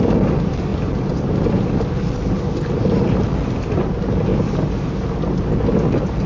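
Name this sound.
car interior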